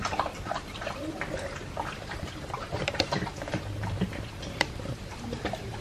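Two Australian cattle dogs eating hamburger in gravy off plates on the floor: wet chewing, smacking and lapping in an irregular patter, with a few sharp clicks.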